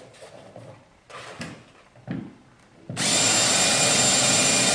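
Electric drill with a 3/16-inch bit boring a bolt hole through the top rail of a boat's cockpit. A few light handling clicks come first; about three seconds in, the drill starts and runs at a steady full speed.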